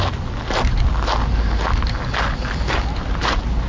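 Footsteps crunching on a gravel and pebble riverbank, about two steps a second, over a steady low rumble.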